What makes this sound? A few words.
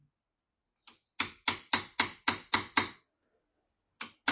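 wrench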